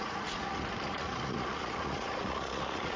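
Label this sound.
aircraft engine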